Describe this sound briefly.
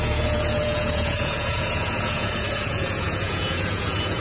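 Studer A820 reel-to-reel tape recorder in fast rewind.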